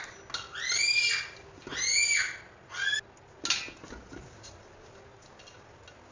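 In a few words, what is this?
squeaks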